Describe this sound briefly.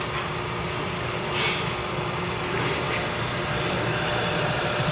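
Steady background hum and hiss.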